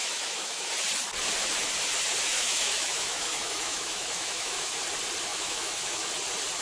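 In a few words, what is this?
toy truck motor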